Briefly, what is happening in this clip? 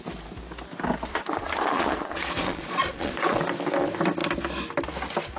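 Dry hay and straw rustling and crackling in irregular handfuls as old, soiled bedding is pulled out of a rabbit hutch by hand.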